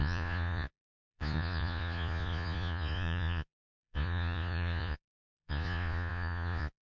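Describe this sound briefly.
Steady electrical hum and hiss from the nest-cam microphone, with small birds chirping faintly in the distance.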